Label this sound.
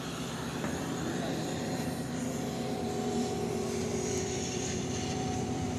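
hammer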